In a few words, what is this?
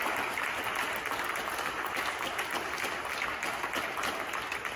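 applause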